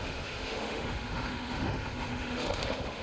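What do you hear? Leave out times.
Mountain bike descending a dry dirt and rock trail at speed: wind buffeting the action camera's microphone, tyres rolling over loose dirt, and the bike knocking and rattling many times over bumps.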